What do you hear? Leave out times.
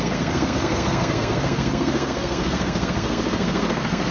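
Kamov coaxial-rotor helicopter hovering, its rotors and engines running steadily with a pulsing low drone while it holds a shipping container on a long sling line beneath it.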